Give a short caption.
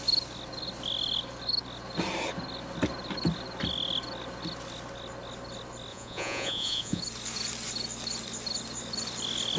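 Crickets chirping at night.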